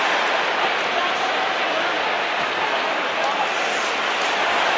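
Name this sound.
referee whistle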